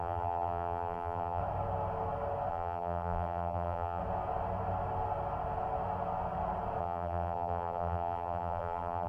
Geophones on metallic parts of the small dam. Drone.